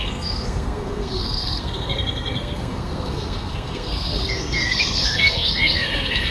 Schloss Charlottenburg, Berlin, Germany - Birds at Schloss Charlottenburg
Birds at Schloss Charlottenburg. People pass by in conversation, footsteps on gravel.
recorded with Tascam DR 100 mkiii